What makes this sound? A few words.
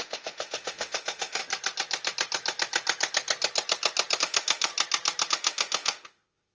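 rattle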